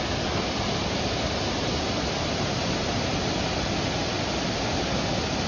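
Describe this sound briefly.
Steady rushing roar of a waterfall, an even wash of water noise.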